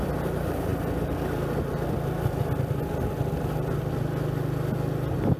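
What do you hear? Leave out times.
Motorcycle engine running steadily while riding, its pitch shifting slightly with the throttle, with wind on the microphone.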